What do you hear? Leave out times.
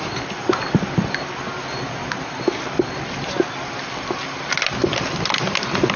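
Steady high-pitched chirring of night insects.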